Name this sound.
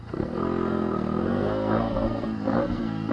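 dirt bike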